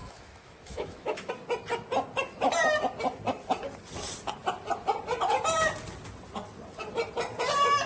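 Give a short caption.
Chickens clucking and calling over and over, short pitched calls coming in bunches.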